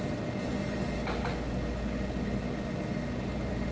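Room tone: a steady low hum of room machinery, with one faint brief click about a second and a quarter in.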